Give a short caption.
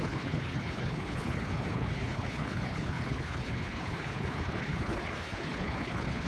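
Steady road traffic noise from passing vehicles on a city street.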